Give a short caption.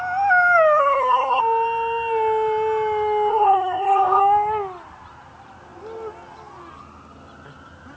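An Alaskan Malamute howls in two long howls.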